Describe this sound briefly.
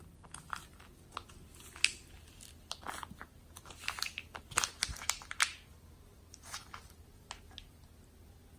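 Plastic piping bag crinkling as it is squeezed, pushing foam beads out into clear glue.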